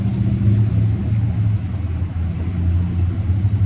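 A steady low hum, like a motor or engine running, with no sudden sounds.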